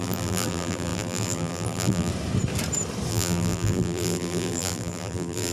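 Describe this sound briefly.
Road traffic passing close by: motorcycles and cars going by one after another, their engine notes rising and falling as each passes.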